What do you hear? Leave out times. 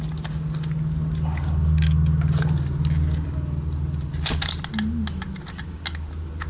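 Scattered small clicks and scrapes of fingers working at a stuck fitting in a plastic wall outlet box.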